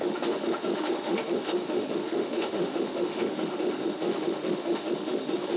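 SMG PlanoMatic P928 track paver running, a steady fast mechanical chatter with a few faint clicks.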